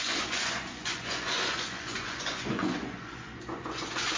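Kitchen handling noises: a light rustle and clicks of aluminium foil as a covered glass dish is picked up, then a few soft knocks as a refrigerator door is opened.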